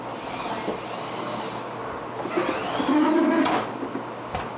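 Sliding glass door opened, with one sharp bang against its frame about three and a half seconds in, just after a brief voice sound.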